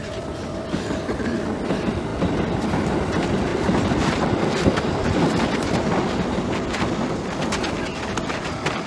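A train passing along the tracks with wheel clatter, growing louder, loudest mid-way, then fading toward the end.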